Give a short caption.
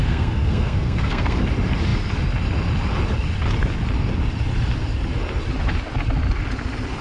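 Mountain bike riding a dirt trail: wind buffeting the action camera's microphone in a steady low rumble, with tyre noise and frequent clatters and knocks as the bike rattles over bumps.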